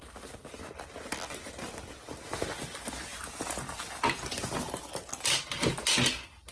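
A small vinyl and cork bag being handled and squeezed, the stiff vinyl rustling and crinkling, with a few sharper crackles in the second half.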